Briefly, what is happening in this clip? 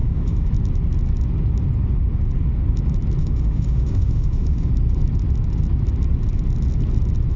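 Steady low rumble of an Italo Alstom AGV (ETR 575) high-speed train running at speed, heard from inside the passenger cabin.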